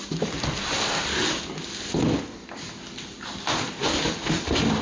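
Large cardboard shipping box being turned over and handled: cardboard scraping and rustling, a loud thump about two seconds in, and several knocks and scrapes near the end.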